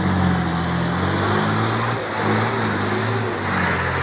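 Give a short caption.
Coach bus engine running under load at low speed, its pitch stepping up and down, over a steady hiss of noise.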